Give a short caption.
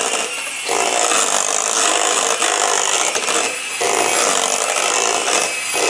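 Electric hand mixer running, its beaters churning and scraping through a thick, lumpy mash of cooked cauliflower and cheese in a stainless steel bowl.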